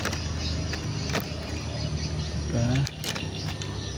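A low steady rumble like a motor running, with several sharp clicks and rustles from the camera moving among the tree's branches.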